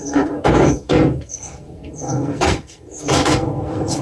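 A run of short knocks and clunks, about seven of them, the loudest about a second in, made around a pool table between shots.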